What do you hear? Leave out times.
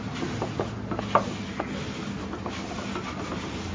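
A utensil scraping and stirring a thick masala paste of chilli powder, spices, ginger-garlic paste, cornflour and vinegar in a bowl, with several sharp clinks against the bowl.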